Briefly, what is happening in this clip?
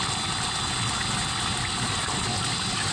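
Whirlpool ADG 2020 FD dishwasher running, with water trickling steadily inside it over a low hum. The machine has a leaking motor diverter valve, the fault behind its F6 E4 error.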